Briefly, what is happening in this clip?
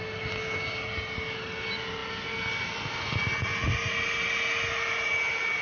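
Radio-controlled model aircraft flying by, its motor giving a steady whine.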